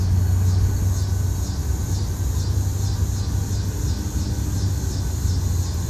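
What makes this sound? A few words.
insects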